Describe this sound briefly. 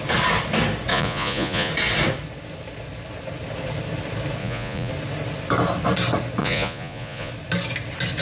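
Beef and wood ear mushrooms sizzling in a stainless steel wok, with a metal ladle clanking and scraping against the wok in spells of stirring, quieter stretches of plain sizzling between.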